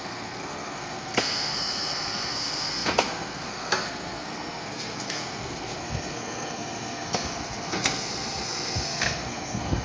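Pneumatic cylinders of an automated filter welding machine cycling: sharp clacks as they stroke, with bursts of hissing air, over a steady machine hum.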